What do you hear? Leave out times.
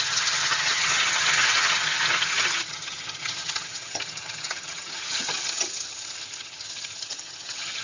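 Leafy greens and garlic sizzling in a hot metal pan while being stir-fried, with a metal spatula clicking and scraping against the pan.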